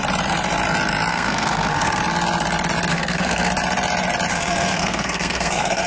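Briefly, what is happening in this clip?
Small motorcycle engines running steadily at low speed while the two bikes carry a heavy log slung between them.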